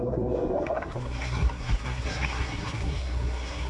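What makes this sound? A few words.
water splashing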